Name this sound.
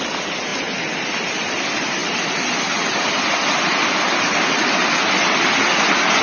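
waterfall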